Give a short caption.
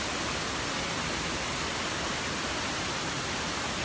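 Steady rush of a waterfall: an even, unbroken noise of falling water.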